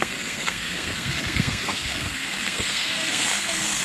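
Black Cat Tropical Thunder ground fountain firework burning, a steady hiss of spraying sparks that builds slightly toward the end.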